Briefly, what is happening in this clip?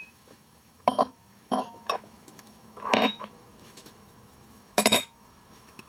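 Electric hand mixer beating eggs and sugar in a glass bowl.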